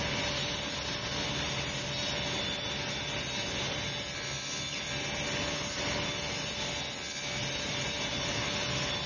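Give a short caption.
Sliding table saw running while a plywood disc is turned by hand against its blade, the blade shaving the disc's edge round: a steady cutting noise over the saw's hum, with a few brief lulls.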